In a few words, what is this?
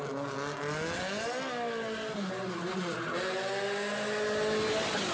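drifting car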